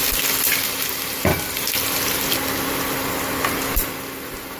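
Ginger-garlic paste sizzling in hot coconut oil with mustard and fenugreek seeds in a stainless steel pot, stirred with a metal ladle that clinks against the pot a few times. A sharp clink comes about four seconds in, and the sizzle is quieter after it.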